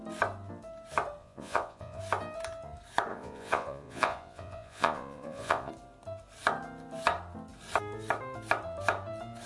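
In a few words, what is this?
knife chopping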